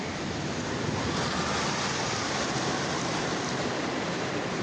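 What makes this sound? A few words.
roller coaster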